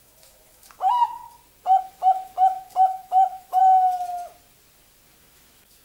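Bangkok-type zebra dove (perkutut) cooing one phrase: a single opening note about a second in, then a quick run of five short notes, ending on one longer held note.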